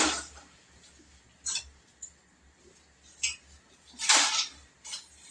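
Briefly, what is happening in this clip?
Dishes and utensils clattering and being handled at a kitchen counter, in a few short bursts.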